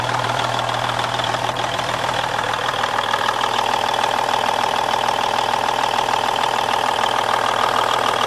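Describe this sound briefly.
The Cummins N14 Celect Plus diesel engine of a 1999 Peterbilt 379 idling steadily, heard close up in the open engine bay.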